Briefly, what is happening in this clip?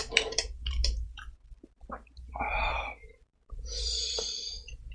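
Close-miked chewing of a mouthful of food, with many small wet mouth clicks.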